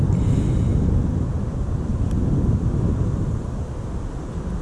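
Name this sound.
wind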